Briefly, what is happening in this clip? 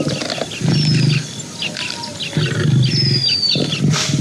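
Tiger growling in several low, rasping bouts, with birds chirping in the background.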